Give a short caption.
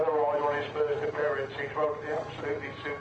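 A man talking almost without pause, with the engines of solo sand-racing motorcycles running steadily underneath.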